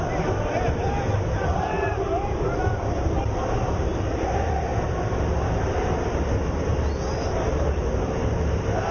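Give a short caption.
Live samba school parade sound: the bateria's drums making a dense, continuous low rumble, with many voices singing the samba-enredo over it.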